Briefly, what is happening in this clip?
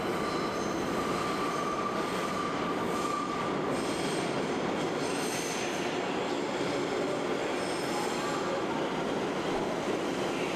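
NYC Subway 1 train of R62A cars pulling into the station, its wheels squealing in high steady tones on the curved track over a heavy rumble of running noise, with some clicking of wheels over rail joints.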